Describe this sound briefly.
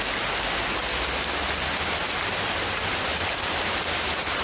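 Steady hiss, strongest in the highs, with faint scattered ticks throughout, in the manner of rain on a surface.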